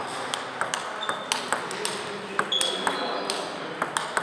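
Table tennis balls clicking irregularly off bats and tables in rallies, with strokes from several tables overlapping. Two short high squeaks come about a second in and again near the middle.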